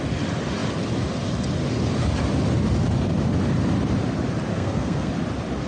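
Gulf of Mexico surf: small waves breaking and washing up the sand in a steady rush that swells a little in the middle.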